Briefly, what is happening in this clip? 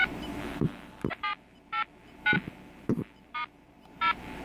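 Telephone keypad tones from a BellSouth MH9934BK cordless handset: short tone beeps in quick runs as the buttons are pressed repeatedly.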